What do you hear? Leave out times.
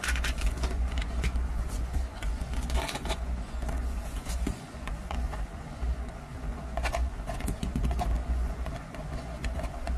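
Small clicks and rattles of a plastic toy water gel revolver being handled while gel beads are tipped into its loader from a bottle, over a steady low hum.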